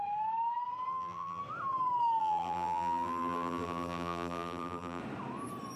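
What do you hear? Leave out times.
Fire engine siren wailing, its pitch sweeping slowly down and up several times, with a short chirp at the top of the first two rises.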